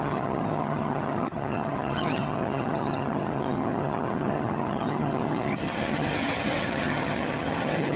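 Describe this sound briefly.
Steady drone of marine engines and machinery from a salvage tug and floating crane barge.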